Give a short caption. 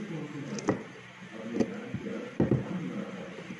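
Kitchen knife slicing ghost chillies on a wooden board.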